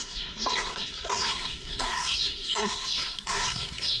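Stone hand quern grinding wheat, a dry gritty scraping with a sharper rasp about every two-thirds of a second as the upper stone is turned and grain is poured into it.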